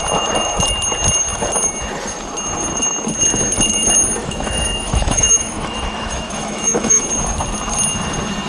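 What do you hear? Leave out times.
Mountain bike riding over a rough dirt trail: the bike rattles and ticks with knocks and low rumble, over a steady high ringing.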